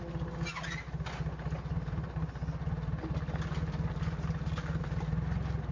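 An engine running steadily at idle, a low pulsing rumble, with scattered metallic knocks and clatter over it.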